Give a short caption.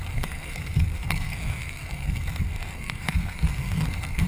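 Wind rumbling on the microphone over water sounds from a racing canoe being paddled, with faint irregular clicks and splashes.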